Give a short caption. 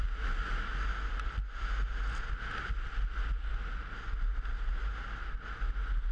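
Wind rushing over a head-mounted camera's microphone while skiing downhill at speed, with a heavy, steady low rumble. Under it, skis hiss and scrape over firm, tracked-up snow, with many short crackles.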